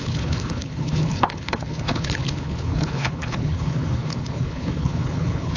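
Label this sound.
polish bottles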